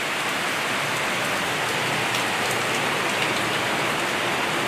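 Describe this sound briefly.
Torrential tropical rain pouring on a motor yacht's deck, a steady dense hiss.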